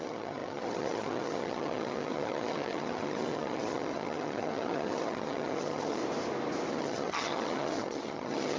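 Spray gun hissing steadily as a second coat of paint is sprayed on, over a faint steady hum. One short sharp click comes about seven seconds in.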